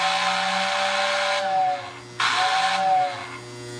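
Lionel postwar whistle tender sounding its fan-driven whistle: a long, airy two-tone hoot, then a shorter second one about two and a half seconds in, each sagging in pitch as it cuts off. A steady electrical hum carries on underneath and after.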